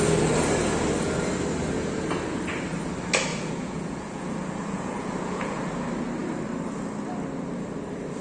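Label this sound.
billiard balls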